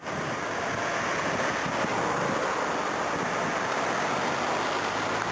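Steady rushing road and wind noise of a vehicle driving through traffic, cutting in abruptly just after the start.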